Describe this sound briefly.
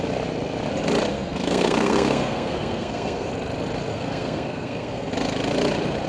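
Husaberg FE570 dirt bike's single-cylinder four-stroke engine under riding load.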